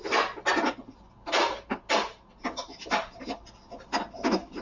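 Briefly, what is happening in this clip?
Slatted wooden table top being set onto a steel Stanley lunch box and pushed into place: irregular wooden clacks and knocks mixed with rubbing and scraping of the slats against the metal.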